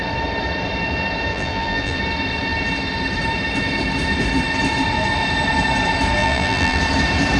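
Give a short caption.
Electric train accelerating.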